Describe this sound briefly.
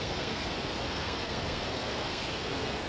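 The roar of Niagara Falls heard up close: a steady, unbroken rush of falling water that sounds like thunder, continuously.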